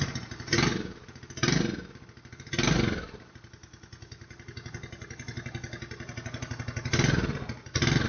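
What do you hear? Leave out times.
Yamaha Mio scooter's single-cylinder four-stroke engine running through an aftermarket Yonk Jaya muffler.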